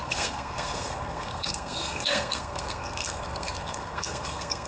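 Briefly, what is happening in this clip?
Close-up eating sounds of ramyeon: wet chewing and slurping, with chopsticks and a ladle clicking against bowls and the pot.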